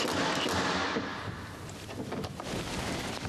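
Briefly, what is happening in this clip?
Impact driver driving a long wood screw into a drawer slide and cabinet face frame.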